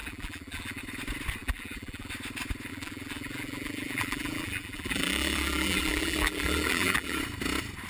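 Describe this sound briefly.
Dirt bike engine running and revving up and down over rough ground.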